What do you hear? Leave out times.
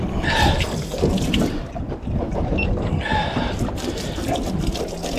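Water being poured and splashed onto a small boat's deck in an irregular trickling stream, rinsing away the blood of a freshly bled fish.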